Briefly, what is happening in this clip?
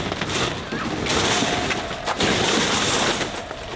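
Metal wire dog crate rattling and clanking as it is pushed and shifted into place on the van floor.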